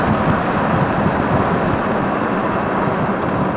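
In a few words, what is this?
vehicle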